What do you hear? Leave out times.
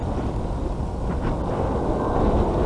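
Distant jet airliner taking off.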